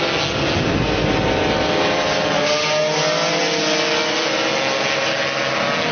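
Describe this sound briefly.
Several two-stroke racing scooter engines at high revs, overlapping, their pitch rising and falling as the riders accelerate and back off through the corners.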